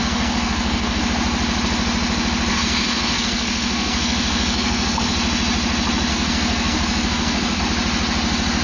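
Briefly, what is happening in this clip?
Large vertical band saw running steadily with a constant motor hum.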